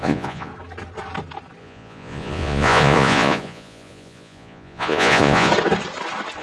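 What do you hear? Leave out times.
A car tyre rolling over and crushing objects: a row of coloured ice cubes and a row of full soda cans crunching and bursting under the wheel.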